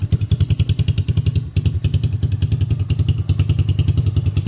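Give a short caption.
Chinese 250cc ATV quad bike engine idling steadily through its twin exhausts, with an even, fast pulse.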